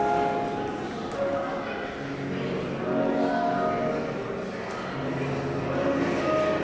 Church St, Folkestone, Regno Unito - GG Folkestone Parish Church of St Mary and St Eanswythe-190524-h19